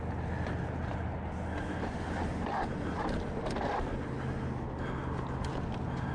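Mountain bike rolling over sandstone rock: a steady low rumble of tyres and bike with scattered small rattles and clicks, and a couple of louder scuffs about two and a half and three and a half seconds in.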